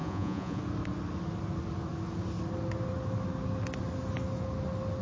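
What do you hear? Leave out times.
Automatic tunnel car wash machinery heard from inside the car: a steady low rumble of motors and spraying water with a constant hum, and a few sharp clicks.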